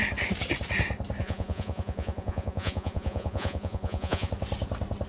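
A small engine running steadily with a rapid, even putter. A few sharp clicks sound over it.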